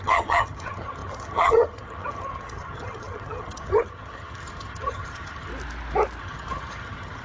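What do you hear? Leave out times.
Dog barking in short, sharp barks.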